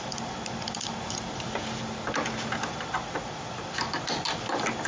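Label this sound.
LEGO bricks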